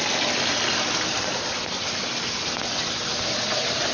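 Water trickling and splattering from PVC inlet pipes into aquaponics grow beds: a steady patter with a few faint ticks in the middle.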